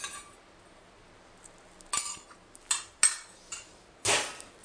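Metal spoon and kitchen containers clinking and scraping: several short separate clatters, with a longer scrape about four seconds in.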